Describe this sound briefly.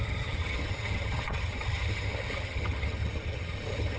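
Steady rush of water and wind as a kiteboard and the bodyboard it tows skim across the water.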